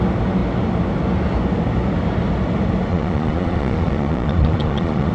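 Steady low outdoor background rumble with a faint hum, with a few small faint ticks about four and a half seconds in.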